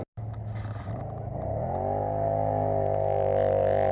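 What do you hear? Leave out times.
Off-road vehicle engines under load, heard across edited shots.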